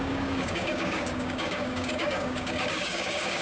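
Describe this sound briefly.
Hydraulic excavators working attachments in a run of separate clips.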